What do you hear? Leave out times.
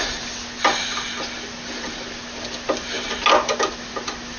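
Screwdriver tightening screws on a small electric motor.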